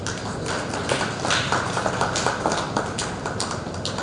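Audience clapping: a short round of scattered applause, the separate claps distinct, starting just after the beginning and dying away near the end.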